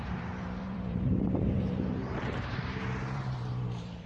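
A minivan driving past on the road, its tyre and engine noise swelling about one and a half seconds in, then fading. A steady low hum runs underneath.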